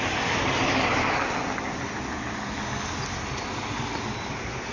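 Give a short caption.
Road traffic.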